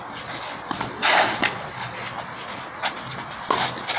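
Tennis ball struck by rackets in a baseline rally on a clay court: sharp pops about two seconds apart, with fainter ball bounces between them.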